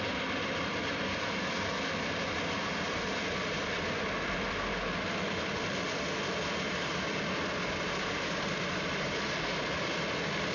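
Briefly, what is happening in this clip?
Heisler No. 6 geared steam locomotive working past with a train of open passenger cars: a loud, steady, continuous exhaust roar that does not let up, with the cars rolling by behind it.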